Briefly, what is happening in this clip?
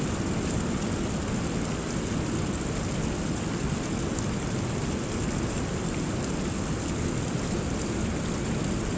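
Rainwater runoff after heavy rain running down a rocky sea cliff, a steady rushing hiss.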